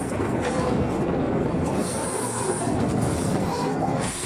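Steady machinery noise on a scallop dredger's working deck, from the boat's engine and lifting gear running. Brief high metallic squeals come about two seconds in and again near the end.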